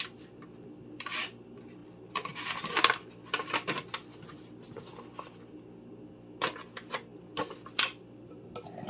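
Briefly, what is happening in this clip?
Thin aluminium foil pan crinkling and clicking as tortillas are rolled and laid into it.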